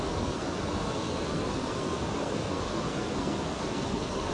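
Steady rush of a rocky mountain stream, water tumbling over boulders in riffles and small cascades.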